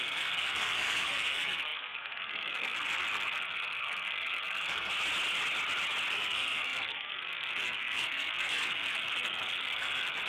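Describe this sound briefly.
A1 Pacific steam locomotive No. 60163 Tornado hissing loudly, a steady rush of escaping steam as it pulls out.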